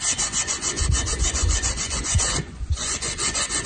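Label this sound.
scouring pad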